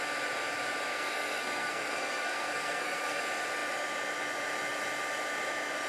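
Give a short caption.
Handheld craft heat tool blowing hot air to dry watercolor paint: a loud, steady fan rush with a constant whine.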